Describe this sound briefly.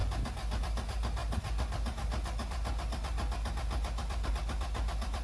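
Honda B20 four-cylinder engine in an EG Civic running steadily on its first start-up after the engine swap.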